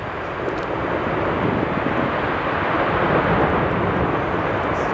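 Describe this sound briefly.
Volcanic lava fountain erupting close by: a loud, steady, dense rushing rumble of gas and molten spatter jetting from the vent, mixed with wind on the microphone.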